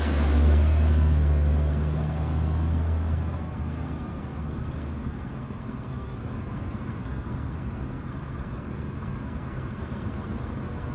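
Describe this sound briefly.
A car drives close past with a rush of tyre and engine noise.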